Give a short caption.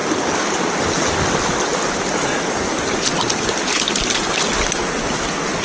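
Mountain trout stream running over rocks, a steady wash of moving water.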